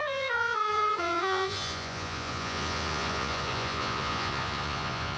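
Basuri telolet multi-tone horn on a coach playing a quick run of changing notes as the bus passes close, cutting off about two seconds in. After that comes the steady noise of the bus's engine and tyres as it drives away.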